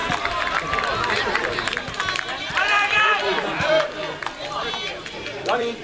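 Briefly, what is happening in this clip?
Spectators and players shouting and calling out during youth football play.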